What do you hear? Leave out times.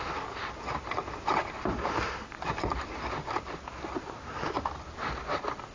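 New non-carbon cabin air filter being slid by hand into its plastic housing behind the glovebox: scattered light scraping and plastic clicks.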